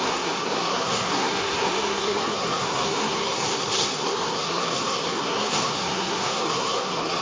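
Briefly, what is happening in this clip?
A small engine running with its pitch wavering slowly up and down.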